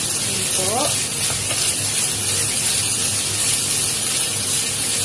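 Fried rice and scrambled egg sizzling steadily in hot oil in a wok, stirred and turned with a wooden spatula.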